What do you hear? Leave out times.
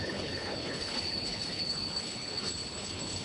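Open freight wagons rolling past close by: a steady rumble of steel wheels on the rails with clicks as the wheels pass over the rail joints.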